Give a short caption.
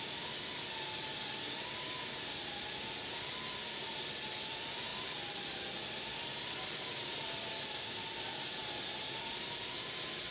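Granite CNC spindle turning a segmented diamond tool while an abrasive dressing stick is swept against it. A whine rises and falls steadily with the sweep over a constant hiss.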